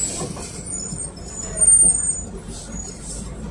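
Cabin noise inside a PAZ-32054 bus with its ZMZ-5234 V8 engine running: a steady low rumble with light rattles and thin high squeaks from the body. About one and a half seconds in there is a brief louder noise with a high squeal.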